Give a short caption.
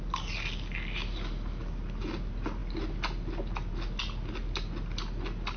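Close-miked chewing and biting of bamboo shoot, with many small crisp clicks and a few longer tearing sounds as the fibrous layers of the shoot are pulled apart.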